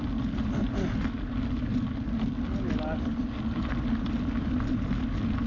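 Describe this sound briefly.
Steady rumble of wind on the microphone and tyres rolling over a gravel trail at riding speed, with a constant low hum under it.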